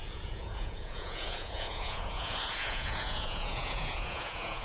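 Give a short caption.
The 90 mm WeMoTec Midi Evo electric ducted fan of a Sebart mini Avanti S model jet, driven by a HET 700-75 motor, whining in flight.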